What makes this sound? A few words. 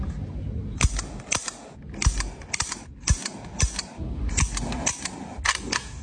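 toy pistol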